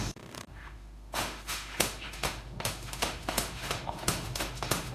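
Light, irregular clicks and taps, roughly two or three a second, over a faint steady low hum, as a blue-and-gold macaw pecks at and handles a feather-wand toy.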